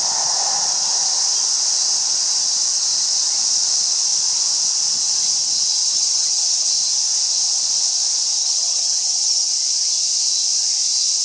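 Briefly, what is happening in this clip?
Cicadas droning steadily at a high pitch in a summer chorus.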